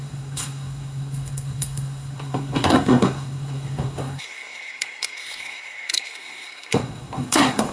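Small precision screwdriver turning machine screws down through a 3D-printed plastic case lid into threaded inserts, with scattered light clicks of the tool and screws and short rattles as the case is handled.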